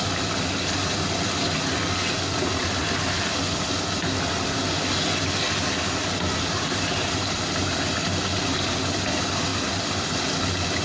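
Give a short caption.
Steady hiss of pots cooking on a gas stove while chicken pieces are stirred with a wooden spoon, with a few faint taps of the spoon against the pot.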